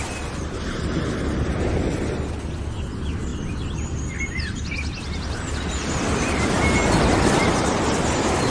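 Outdoor nature ambience used as background: a rushing noise that swells and fades, louder near the start and again about seven seconds in, with a few short bird chirps in the middle.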